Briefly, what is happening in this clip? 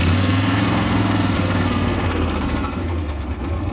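Silence.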